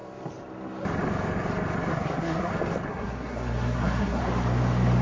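Small motorboat's engine running, with wind on the microphone and water hiss; the engine grows louder about three seconds in as the throttle is opened to get under way.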